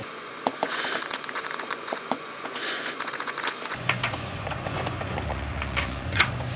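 Steel U-gouge carving into a soft rubber pen grip: quiet scattered clicks and crackle as small shavings are cut away. About four seconds in a low hum comes in under further light clicks.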